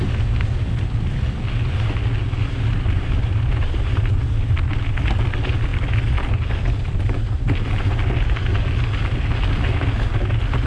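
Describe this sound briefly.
Steady low wind rumble on an action camera's microphone over the continuous gritty noise of mountain bike tyres rolling along a trail.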